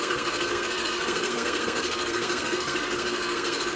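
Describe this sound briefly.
Home movie projector running steadily, its motor and film mechanism making a continuous even whirr.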